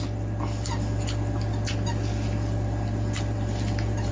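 Close-miked eating from a sauce-covered crab body: scattered small wet clicks and smacks of lips, teeth and shell, over a steady low hum.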